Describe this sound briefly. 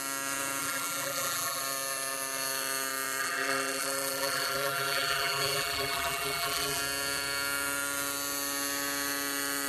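Glow-engine (nitro) radio-controlled model helicopter, a Hawkpro 32, hovering: its engine and rotors make a steady buzzing drone that holds one pitch and swells slightly in loudness now and then.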